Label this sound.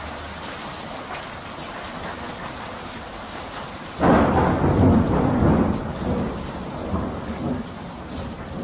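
thunderstorm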